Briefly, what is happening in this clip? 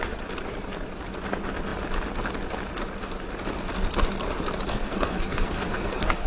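Electric mountain bike ridden over a rough, rocky bridleway: a continuous rumble of tyres on stones and dirt, with frequent knocks and rattles as the bike jolts over rocks.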